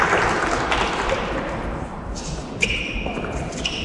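Soft tennis rally: the hollow rubber ball is struck by a racket about two and a half seconds in with a ringing ping, then hit back with a sharper crack near the end.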